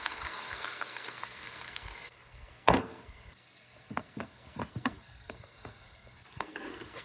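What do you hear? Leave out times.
French fries frying in hot oil in an electric grill's pan.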